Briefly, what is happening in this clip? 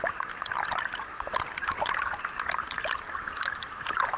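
River water splashing and sloshing right against a camera held at the water surface.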